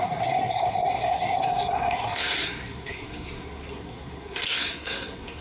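A chilled cocktail poured from a mixing glass through a julep strainer into a champagne flute: a thin stream of liquid with a steady ringing pitch for about two and a half seconds, then drips and a few clinks, the loudest near the end.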